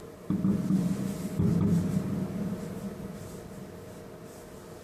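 Fireworks going off: a quick string of deep booms starting about half a second in, the loudest about one and a half seconds in, then dying away over the next second or so.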